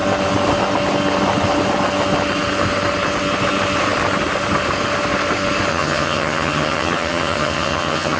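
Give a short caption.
A boat engine running steadily with an even hum.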